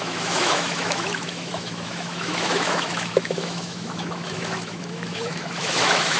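Small waves washing onto a sandy lakeshore, the wash swelling and fading every few seconds.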